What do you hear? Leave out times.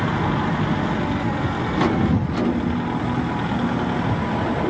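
Kubota MX5400 tractor's four-cylinder turbo diesel engine running steadily as the tractor drives and works the front loader, raising and lowering the bucket.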